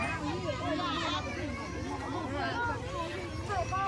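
Several people talking, the voices indistinct and overlapping, over a steady low hum.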